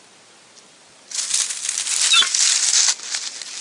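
Dry leaf litter crackling and rustling as it is disturbed. It starts suddenly about a second in, an uneven run of crisp crackles, and drops away near the end.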